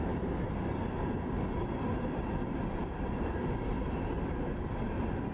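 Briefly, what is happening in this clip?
Freight cars of a CSX mixed freight train rolling past close by: a steady, loud rush of steel wheels on the rails.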